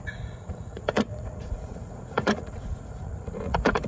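Band-selector push-buttons on a Zenith Trans-Oceanic R-600 portable radio clicking as they are pressed, three sharp clicks a little over a second apart. A steady high-pitched hiss runs underneath.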